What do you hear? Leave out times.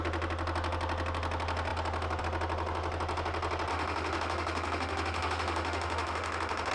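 Milling machine boring head with a tool bit cutting through a silicon-bronze brazed cast iron bore.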